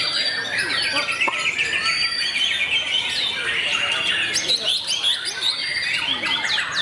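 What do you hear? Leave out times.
Many caged songbirds singing at once in a dense, unbroken chorus of overlapping whistles, trills and rapid chirps, with white-rumped shamas (murai batu) among them.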